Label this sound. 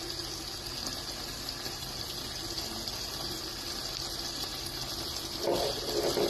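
stirring pot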